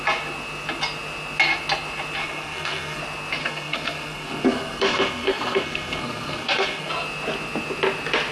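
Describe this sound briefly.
Irregular metallic clinks and knocks of steel parts of an axe filing jig and the axe head clamped in it as they are handled and adjusted, in short clusters separated by pauses, over a steady low hum.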